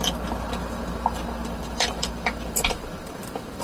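A few faint plastic clicks of Himi jelly gouache paint cups being pressed into their plastic tray, one just after the start and a small cluster about halfway through, over near silence.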